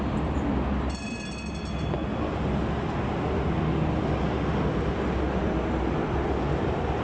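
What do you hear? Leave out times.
Tram running on street track, a loud rolling rumble.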